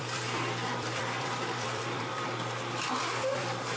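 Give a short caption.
Hurom slow juicer running: its low-speed motor hums steadily while the auger crushes apple pieces fed into the chute.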